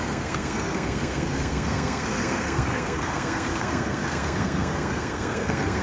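Steady crowd hubbub: many indistinct voices blended into a constant rushing background, with no single voice or event standing out.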